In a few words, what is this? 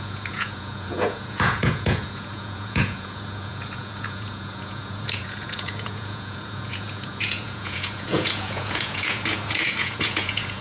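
egg cracking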